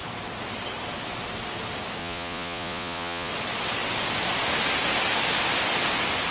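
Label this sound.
wind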